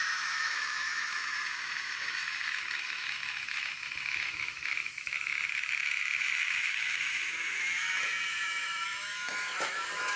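Battery-powered toy train's small electric motor and gears whirring steadily, with the locomotive and its cars rattling along wooden track. There are a few sharp clicks near the end.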